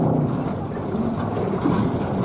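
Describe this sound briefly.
Engine of a Baby Bootlegger racing boat, a 7.4-litre, 330 hp motor, running at speed across the water. Its pitch dips and rises several times as the boat passes and turns.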